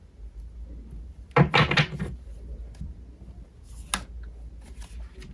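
Tarot cards handled on a tabletop: a quick cluster of three or four sharp taps about one and a half seconds in, then one single click about four seconds in.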